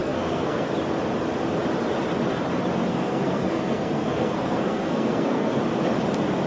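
Steady rushing of fire-hose and water-cannon streams spraying onto a burning car-carrier ship, even throughout with no separate events, and cut off abruptly at the end.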